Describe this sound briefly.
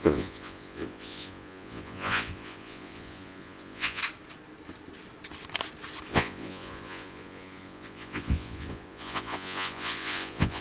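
Cheap katana, its blade not pinned into the handle with mekugi, being handled: irregular metallic clicks and clinks from its fittings and several short scraping sounds, over a faint steady hum.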